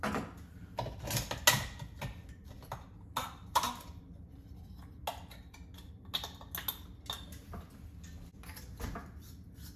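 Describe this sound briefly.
Clicks, taps and light metallic clinks of hands working a recessed ceiling can light: the old trim and bulb come out, and an LED retrofit insert is plugged in and pushed up into the metal can.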